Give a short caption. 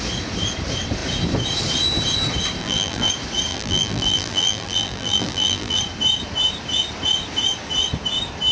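Freight train's tank cars rolling past on the downgrade: a steady rumble of wheels on rail.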